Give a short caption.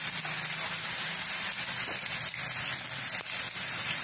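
Chopped vegetables sizzling in hot oil and sauce in a wok while a metal spoon stirs and scrapes them, with a few sharp clicks of the spoon against the pan. The vegetables are being sautéed.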